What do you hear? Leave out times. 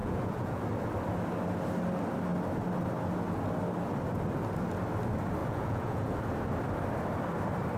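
Diesel commuter-rail locomotive running steadily, a low rumble with a steady engine hum underneath.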